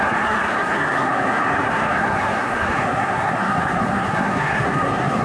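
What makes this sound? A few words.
diesel train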